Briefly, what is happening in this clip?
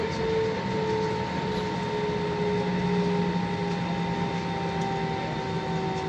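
Airliner cabin noise as a Vueling Airbus A320-family jet taxis: a steady engine hum.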